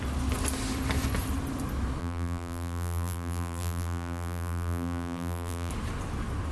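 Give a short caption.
Small metal clinks and jingling from a cat collar's buckle and ring as it is handled and fastened around a cat's neck.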